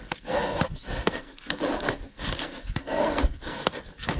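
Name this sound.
breathing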